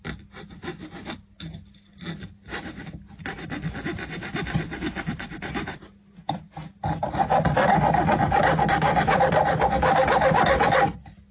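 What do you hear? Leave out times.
A small electric power tool runs in several bursts during metalworking, its motor whine steady at speed and bending in pitch as it spins up and slows. Light clicks and knocks from handling parts come between the bursts.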